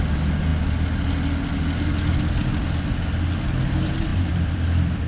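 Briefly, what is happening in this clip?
Pulling tractor's V-12 aircraft engine from a P-51 Mustang idling steadily as the tractor creeps along at low speed, with no hard revving.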